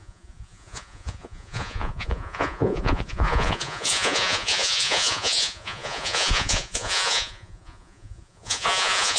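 Cardboard box scraping, rustling and knocking against a wooden floor as a cat paws at it and pushes it around, with a few thuds.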